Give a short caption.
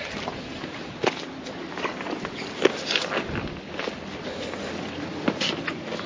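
Footsteps and gear knocking on large rock boulders as someone clambers over them carrying a landing net: scattered sharp clicks and knocks over a steady background hiss, with faint voices now and then.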